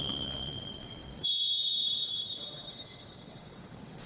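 Referee's whistle blown in two long blasts, the second slightly higher in pitch and fading out a little past the middle, signalling a stoppage in play in a basketball gym.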